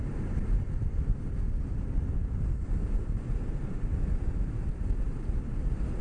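Steady rumble of wind over a helmet-mounted microphone on a motorcycle cruising at speed, mixed with the bike's engine and road noise.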